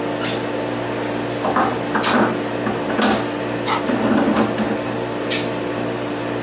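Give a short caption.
Scattered clicks and knocks of metal parts being handled and fitted on a rose engine's cutter slide, over a steady low hum.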